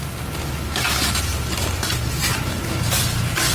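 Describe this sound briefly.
Folded cardstock of a paper lantern handled and pressed together by hand.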